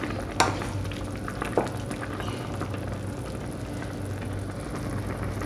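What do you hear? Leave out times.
Chicken sotanghon noodle soup simmering in a pan, a steady bubbling.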